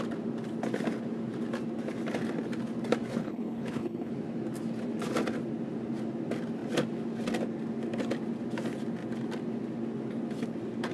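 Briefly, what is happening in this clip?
Blister-packed Hot Wheels cards clicking and rustling in irregular taps as they are flipped through and pulled from a cardboard display. A steady low hum runs underneath.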